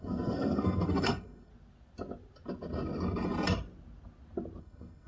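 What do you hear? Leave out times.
Pointed steel scribing tool scratching a marking-out line into a steel plate along a steel rule.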